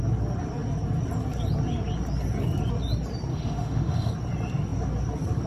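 Outdoor ambience: a steady low rumble, with a few faint, short high chirps from birds in the middle.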